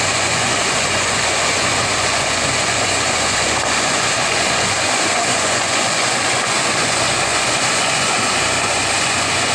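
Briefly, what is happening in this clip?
Dandelion sphere fountain and its ring of arching jets spraying steadily: a continuous hiss and splash of falling water, with a low steady hum underneath.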